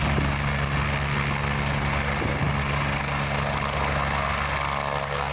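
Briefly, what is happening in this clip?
Agusta A109 helicopter sitting on the ground with its twin turbine engines and main rotor running, a steady drone.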